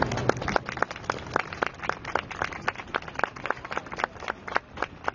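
Scattered hand clapping, many quick, irregular claps, as a harp's last notes die away in the first second.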